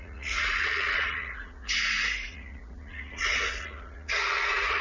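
A person breathing faintly close to the microphone, four soft breaths.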